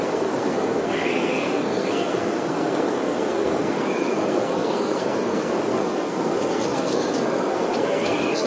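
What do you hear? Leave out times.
Steady rush of wind through pine trees.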